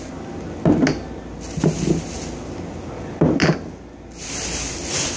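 Small cork-lidded glass candle jars being handled and set down on a table: three pairs of sharp knocks about a second apart, followed by a soft rustle near the end.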